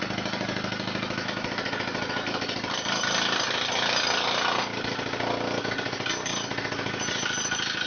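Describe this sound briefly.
Pionjär petrol rock drill's two-stroke engine running steadily and hammering its chisel into a concrete slab. The machine is running again after 20 years standing unused.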